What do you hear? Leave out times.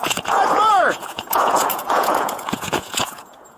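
Gunfire in a police shootout, picked up by an officer's body-worn camera.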